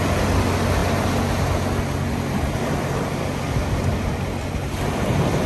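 Sea surf: waves washing onto the shore as a steady rushing hiss, swelling a little near the end.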